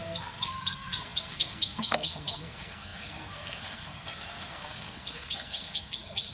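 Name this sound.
bird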